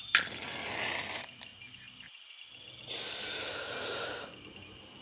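Cigarette being lit: a sharp strike followed by about a second of flaring hiss, then a long breathy exhale of smoke starting about three seconds in.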